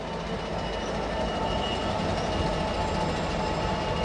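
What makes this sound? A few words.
diesel locomotive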